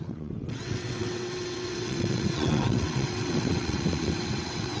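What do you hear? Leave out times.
Cordless drill with a diamond-tipped bit boring a pilot hole through a corrugated fibre-cement roof tile.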